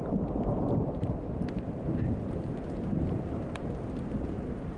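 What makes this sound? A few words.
thunder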